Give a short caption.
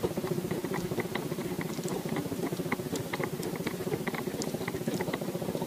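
Fishing line being handled and wound on a plastic handline spool, giving small irregular clicks and ticks, over a steady, rapid low pulsing in the background.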